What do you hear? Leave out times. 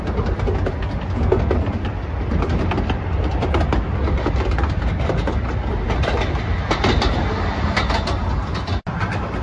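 Carriages of a 15-inch gauge miniature railway train running along the track, heard from an open carriage: a steady rumble of wheels on rail with frequent clicks and rattles.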